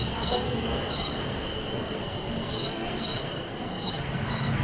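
Crickets at night: a steady high trill with short chirps repeating over it.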